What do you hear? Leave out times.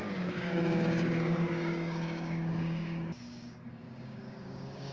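Track-day cars passing on a race circuit, their engines loud and changing pitch as they go by.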